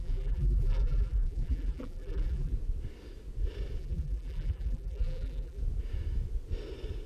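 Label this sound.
breathing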